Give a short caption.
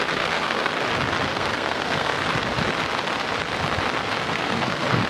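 Heavy downpour: rain falling with a steady, even hiss.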